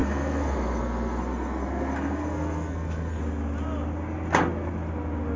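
Samsung wheeled excavator's diesel engine running with a steady low drone and a wavering hydraulic whine as the boom swings and the bucket works the soil. One sharp clank near the end, as the bucket strikes the ground.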